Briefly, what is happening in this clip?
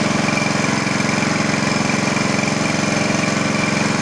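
Single-cylinder GX200-type four-stroke petrol engine running steadily, belt-driving a piston-pump power sprayer, with the hiss of the high-pressure water jet from the spray gun.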